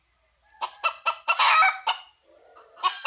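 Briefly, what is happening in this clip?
Red junglefowl rooster calling in quick runs of short clucking notes, bunched and broken by short pauses: a wild cock calling for a hen.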